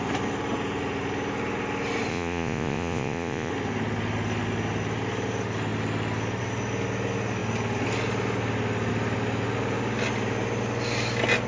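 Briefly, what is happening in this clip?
Mini excavator engine running steadily under load, with a tone that wavers up and down as the arm works. Several sharp knocks or cracks come through as it digs out a bamboo clump.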